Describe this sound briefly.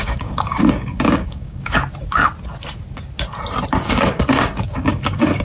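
Close-miked chewing and crunching of eating chalk.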